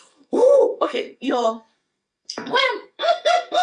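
A woman's excited, wordless cheering and squealing: a burst of high calls, a short pause, then a quick run of repeated whoops.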